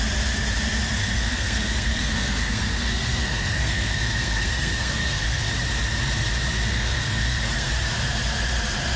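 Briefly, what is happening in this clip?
An F-35 Lightning II's single F135 turbofan is running close by as the jet taxis.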